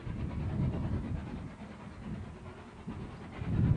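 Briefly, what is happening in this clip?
LSWR S15 4-6-0 steam locomotive working hard as it pulls its train away into the distance.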